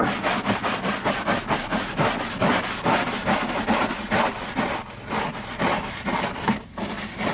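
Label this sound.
scrubbing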